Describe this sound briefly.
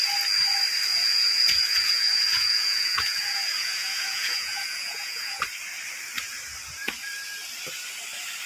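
Steady rushing hiss of a waterfall heard from above.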